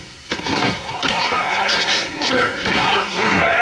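Male voices singing, ending in long, wavering held notes.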